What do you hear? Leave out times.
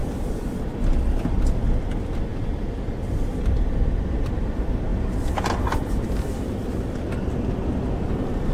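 Cabin noise inside a Ford F-150 Lightning electric pickup on the move.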